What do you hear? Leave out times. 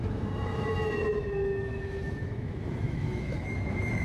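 Double-stack intermodal freight train's well cars rolling past, a steady rumble of wheels on rail overlaid by high wheel squeal in several tones that come and go and slide slightly in pitch.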